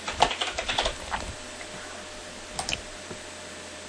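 Typing on a computer keyboard, a password being keyed in: a quick run of key clicks in the first second and a half, then two more clicks near three seconds in, over a faint steady hum.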